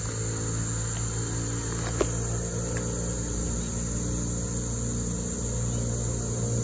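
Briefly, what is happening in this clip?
Steady high-pitched chorus of insects such as crickets.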